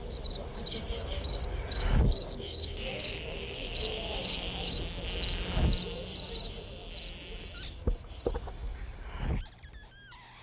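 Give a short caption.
Composed ambient soundscape of insect-like sounds.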